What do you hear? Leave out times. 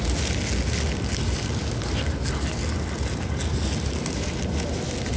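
Steady low rumble and hiss with a few faint clicks: ambient and handling noise picked up by a phone microphone carried while walking through a large mosque interior.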